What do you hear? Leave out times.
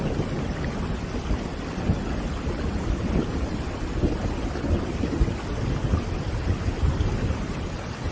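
Steady rain with thunder.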